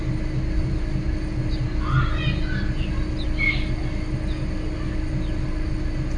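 Peugeot 308 1.6 petrol engine idling with a low, uneven throb: the hunting idle of a car with its engine warning light on. A few faint high chirps come about one and a half to three and a half seconds in, and a single sharp click near the end.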